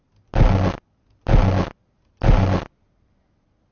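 A half-second snippet of harsh, hissing, distorted recorded sound from the InClip inverse-clipper microphone, played back four times in a row about a second apart, each time cut off abruptly.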